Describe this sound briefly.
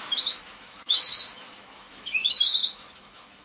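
Pigeon squab cheeping in many short, high peeps while being tube-fed with rearing formula, with bursts of rustling in between.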